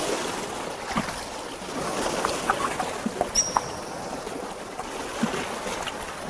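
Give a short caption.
Shallow stream water lapping and trickling among rocks, with scattered small splashes and drips.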